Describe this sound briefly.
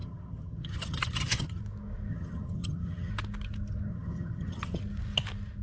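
Oyster shells and shell-crusted rocks clattering and clicking as a hand shifts them on an exposed oyster bar.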